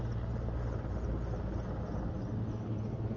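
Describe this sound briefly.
Firefighting helicopter running loud as it flies low overhead.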